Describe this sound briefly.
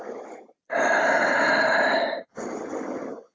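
A person breathing deeply and audibly while holding a stretch.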